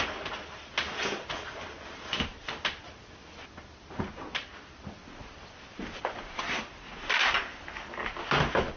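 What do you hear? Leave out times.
Cotton bedding rustling and soft knocks as a duvet and pillows are smoothed and handled on a bed.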